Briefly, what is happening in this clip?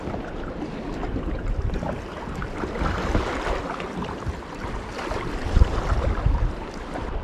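Sea kayak being paddled through choppy water: paddle blades splashing in and out and water slapping against the hull in uneven surges. Wind gusting across the microphone adds a low rumble throughout.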